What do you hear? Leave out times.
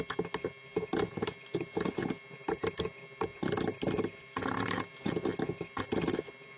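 Typing on a computer keyboard.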